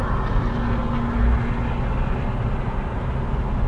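Steady low rumble of tyre and wind noise inside a car cruising at highway speed on concrete pavement, with a faint hum for about a second near the start.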